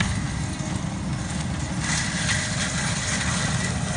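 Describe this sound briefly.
Kubota compact track loader's diesel engine and forest mulcher head running steadily under load, with irregular louder knocks as the head chews into the ground and brush.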